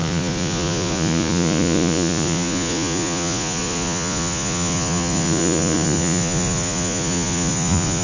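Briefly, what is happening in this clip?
A meadow insect stridulating.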